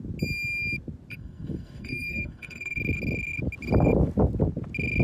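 Handheld metal-detecting pinpointer buzzing, a steady high tone that switches on and off again and again as the probe finds a target in the dug soil. Under it are irregular rustling and knocking noises, loudest about four seconds in.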